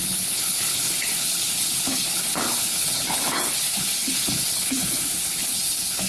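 Shrimp sizzling in hot olive oil and garlic in a pot while they are stirred with a wooden spoon, with a few short clicks of the spoon against the pot.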